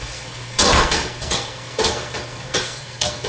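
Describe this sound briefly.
A few knocks and bumps.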